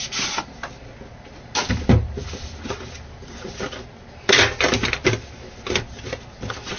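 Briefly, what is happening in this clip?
A Panini Immaculate football card box being opened and handled: scattered light clicks and rustles of the lid and packaging.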